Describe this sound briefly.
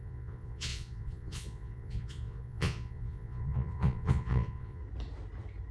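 Scattered clicks and light knocks at irregular intervals.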